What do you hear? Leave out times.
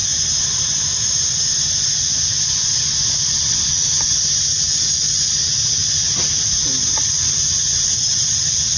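Cicada chorus in tropical forest: a steady, high-pitched, continuous drone, with a couple of faint short sounds beneath it.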